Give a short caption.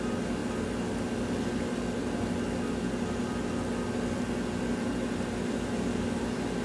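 Steady low mechanical hum with a faint constant whine and hiss, unchanging throughout.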